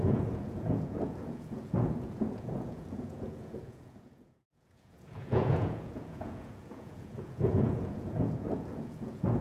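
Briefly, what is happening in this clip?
Thunder over steady rain: three crashes of thunder, each fading out slowly.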